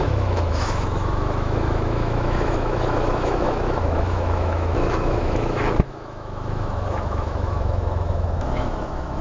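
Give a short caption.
Motorcycle engine running as the bike is ridden.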